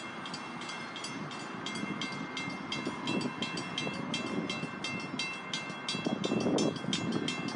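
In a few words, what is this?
crossing bell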